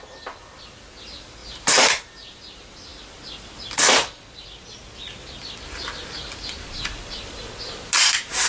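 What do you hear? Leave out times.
Umarex H&K USP blowback CO2 BB pistol firing single aimed shots.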